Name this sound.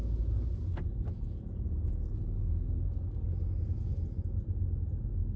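car interior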